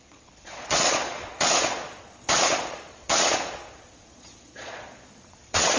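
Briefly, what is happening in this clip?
Handgun shots fired in quick succession.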